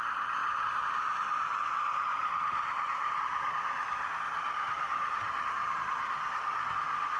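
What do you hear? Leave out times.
HO-scale model 600 class train running along the track, heard from a camera riding on it: a steady whine from its electric motor and running gear.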